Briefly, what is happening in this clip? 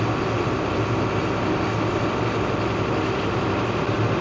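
Truck diesel engine running steadily while its air compressor builds brake pressure toward a full 120 psi.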